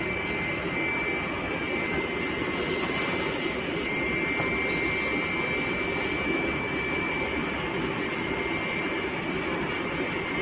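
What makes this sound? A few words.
machinery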